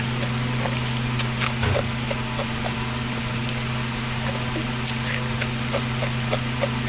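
Soft, scattered clicks and scrapes of a plastic spoon in a paper cup of halo-halo, with quiet eating sounds, over a steady low hum.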